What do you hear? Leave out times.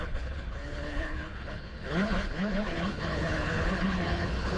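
Motocross bike engine heard from the rider's onboard camera, revving up and down.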